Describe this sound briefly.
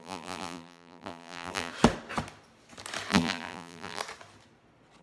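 Cardboard box being worked open by hand: scraping, rustling and tearing at its tape and flaps, with a few sharp snaps.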